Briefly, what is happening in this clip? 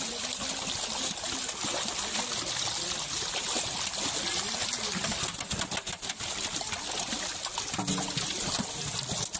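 Many large fish thrashing at the surface inside a drawn fishing net, making a continuous churning splash dotted with many short slaps of water.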